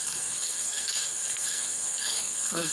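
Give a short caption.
Chorus of night insects.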